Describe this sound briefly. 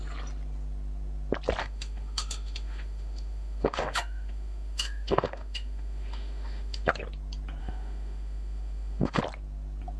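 Close-miked slurping and sucking of a green drink through the glass straw of a novelty straw glass: scattered short wet sips and mouth sounds, with light glass clinks, over a steady electrical hum.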